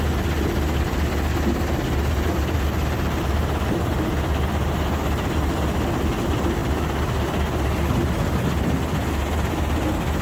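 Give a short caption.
A mobile rock-crushing and screening plant, a McCloskey R155 vibrating screener and a Lippmann impact crusher, running under load on lime rock. It makes a loud, steady, dense clatter of stone over a constant low machine hum.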